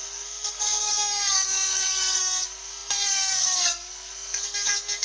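Hand-held rotary tool running at high speed with a steady whine. It grinds loudly into the workpiece in three spells, its pitch sagging slightly as the bit bears in.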